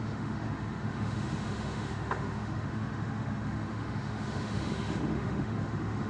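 Excavator-mounted hydraulic vibratory pile hammer running as it drives a steel pipe pile, a loud, steady mechanical drone with a low hum.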